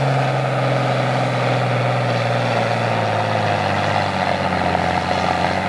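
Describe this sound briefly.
John Deere farm stock tractor's diesel engine at full throttle hauling a weight-transfer sled, its pitch sagging slowly as the sled's load builds and the engine lugs down.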